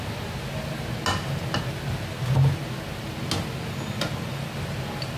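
A few light clicks and knocks, about four spread over several seconds with one soft thump among them, as a bowl of chopped vegetables is tipped into a frying pan. A steady low hum sits under them.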